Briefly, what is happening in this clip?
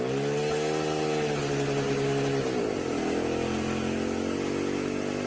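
Rebuilt Kawasaki Tecate 4 long-rod 330 big-bore two-stroke single running on an engine dyno, breathing through an expansion pipe and silencer. It cuts in suddenly, rises and falls in revs a few times.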